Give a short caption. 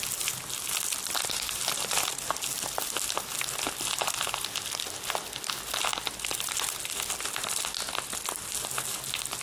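A paintbrush in its packaging being handled, the wrapping crinkling in a continuous stream of irregular crackles and rustles.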